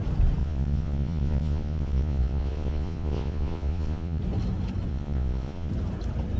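An engine running steadily at idle: a low, even rumble.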